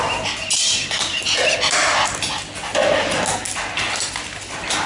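A blue-and-gold macaw, a red macaw and a sulphur-crested cockatoo feeding from a metal seed tray: beaks scraping the tray and seed rattling, with a few short sharp noises, the loudest about two seconds in.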